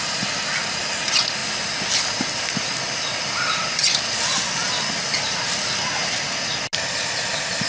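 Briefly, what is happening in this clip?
Pot of soup boiling: a steady bubbling hiss with scattered sharp pops and clicks.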